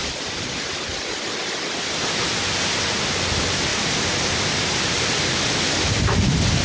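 Heavy hurricane rain falling in a steady hiss, with a gust of wind buffeting the microphone about six seconds in.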